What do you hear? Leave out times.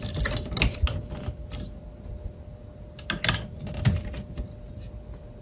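Large plastic building blocks and marble-run track pieces being handled and pressed together: irregular light clicks and knocks of plastic on plastic, with a couple of short pauses.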